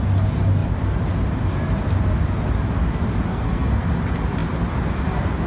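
Steady low rumble of outdoor city noise, with no single event standing out.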